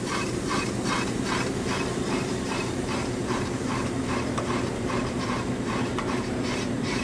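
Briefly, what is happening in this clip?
Ammco brake lathe running with a brake rotor spinning on it.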